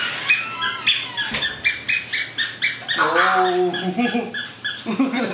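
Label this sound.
puppy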